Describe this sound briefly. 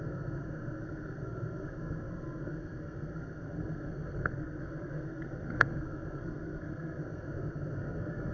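A car driving, steady engine and road noise picked up by a dashcam microphone, with a few short sharp clicks and rattles.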